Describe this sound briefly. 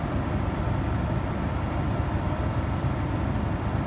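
Steady low rumble and hiss inside an MTR M-Train carriage standing at a station platform. No traction whine rises or falls, so the train is not moving.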